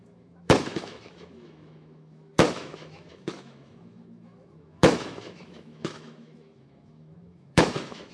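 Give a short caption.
Fireworks going off.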